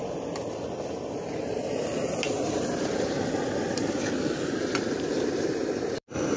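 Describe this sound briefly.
Curry sizzling in an iron kadai, with a metal spatula stirring and scraping against the pan and occasional clicks of utensils.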